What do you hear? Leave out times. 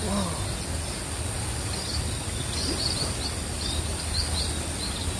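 Steady outdoor background noise of a flowing stream.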